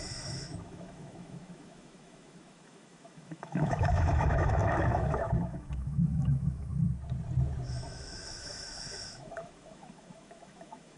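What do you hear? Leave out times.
Scuba diver breathing underwater through a regulator: a gush of exhaled bubbles that fades away.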